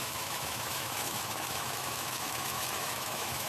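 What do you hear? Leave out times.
Skewered chicken tikka pieces sizzling on a wire rack over a gas burner on high flame: a steady hiss with a few faint crackles as the meat browns.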